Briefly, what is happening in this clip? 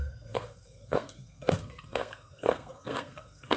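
Raw cucumber being bitten and chewed.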